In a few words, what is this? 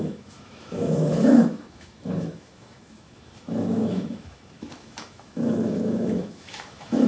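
animal growl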